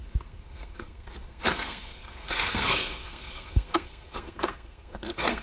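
Rustling and scraping of palm fronds and undergrowth in short bursts, the longest about two and a half seconds in, with a few soft thumps.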